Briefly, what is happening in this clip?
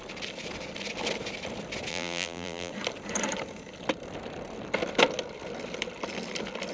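Clatter of a cyclocross bike riding over bumpy grass, heard through a camera mounted on the bike: a steady rattling rush with many sharp knocks.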